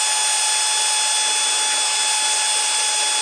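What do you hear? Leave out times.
Small power tool spinning a diamond-coated bit against a piece of quartzite, grinding at a small edge and a pit in the stone: a steady high whine over a hiss.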